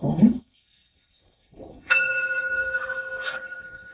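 A meditation bell struck once about two seconds in. It rings on with several steady overtones that slowly fade.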